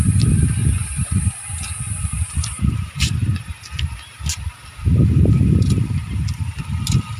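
Wind buffeting a phone's microphone: a loud, gusty low rumble that eases and turns choppy around the middle, then picks up again near the end.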